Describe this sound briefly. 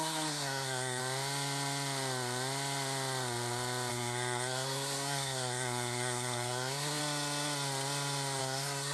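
Two-stroke chainsaw running at high revs under load in a portable chainsaw mill, ripping a log lengthwise. The engine pitch holds steady but dips briefly and recovers several times as the chain bogs in the cut.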